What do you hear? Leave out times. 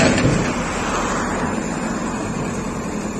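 JCB 4CX backhoe loader's diesel engine running steadily while it loads a steel tipper truck. Several loud crashing clatters break in as rock and earth are dumped from the backhoe bucket into the truck's bed.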